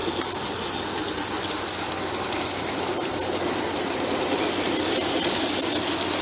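G-scale model train rolling past on garden-railway track: a steady rumble of wheels on rail with a few faint clicks, getting a little louder as the cars go by.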